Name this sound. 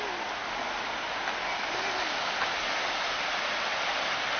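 river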